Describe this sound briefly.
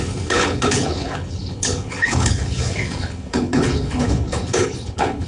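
Metal spatula stirring a watery curry in an aluminium kadai, with irregular clinks and scrapes against the pan's sides.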